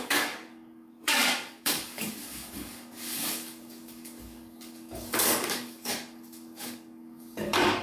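Clear packing tape being pulled off the roll in short ripping bursts and wrapped round a stack of cardboard boxes, with the rustle of hands on the cardboard between pulls. A faint steady hum runs underneath.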